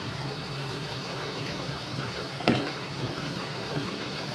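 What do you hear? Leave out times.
Hot oil sizzling and bubbling in a metal frying pan as spoonfuls of gram-flour pakora batter are dropped in. A few sharp clinks of the spoon against the pan.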